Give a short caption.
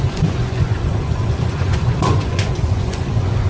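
Water boiling in a steel pot on a wood stove, a steady bubbling hiss. A few sharp knocks cut through it.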